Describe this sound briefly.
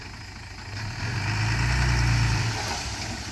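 Diesel engines of earth-moving machinery running steadily, with abrupt shifts in the sound a couple of times.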